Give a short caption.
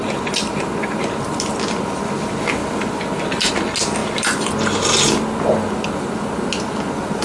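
Close-miked mukbang eating sounds: spoon and chopsticks clicking against bowls and small mouth sounds.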